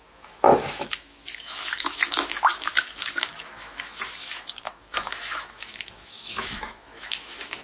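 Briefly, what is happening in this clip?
Silicone rubber spatula stirring fresh cream into sakura bean paste in a stainless steel bowl: irregular soft, wet scraping and squelching.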